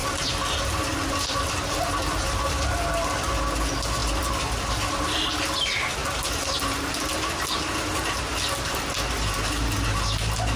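Heavy rain falling on a concrete yard, a steady hiss of rain with many scattered drips and splashes. A low rumble grows near the end as a vehicle approaches on the road.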